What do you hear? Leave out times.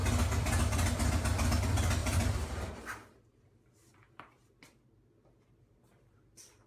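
Harley-Davidson Breakout's V-twin with Bassani exhaust idling loud and steady.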